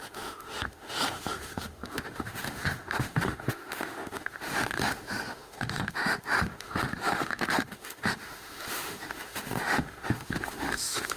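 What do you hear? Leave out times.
Small campfire crackling, a dense irregular run of snaps and rustles as it burns low.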